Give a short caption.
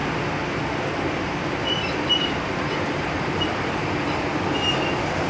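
MTR M-Train metro car running at speed, heard from inside the car: a steady rumble and rush of wheels on rail.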